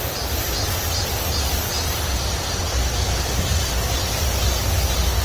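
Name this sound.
stream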